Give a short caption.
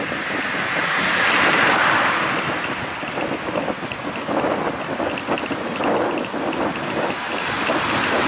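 Wind rushing over the microphone of a moving bicycle ride, over steady road noise.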